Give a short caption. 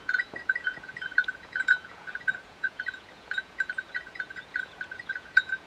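A small bell on a hunting dog's collar tinkling on and off as the dog moves, one bright ringing note jangling in uneven bursts.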